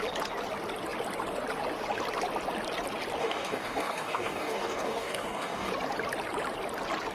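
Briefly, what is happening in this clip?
Stream and waterfall water running over rocks, a steady rushing.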